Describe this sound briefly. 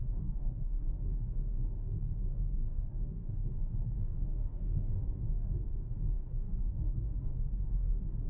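Volvo XC40 T5 being driven: a steady low rumble of its 2.0-litre turbocharged four-cylinder petrol engine mixed with road and tyre noise.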